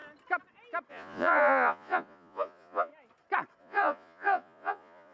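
A carriage driver's voice calling short, rhythmic encouragement cues to a driving pony, about two calls a second, with one longer call about a second in.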